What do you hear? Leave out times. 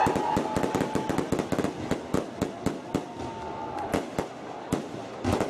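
Aerial fireworks bursting into crackling, glittering stars.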